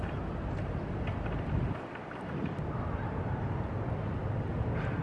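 Outdoor city ambience: a steady low rumble of traffic with wind buffeting the microphone, easing briefly about two seconds in.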